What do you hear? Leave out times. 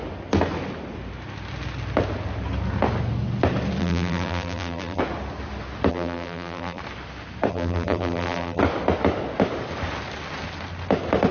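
Aerial fireworks display: a continuous run of sharp bangs, often two or three in quick succession, with echoing rumble between them.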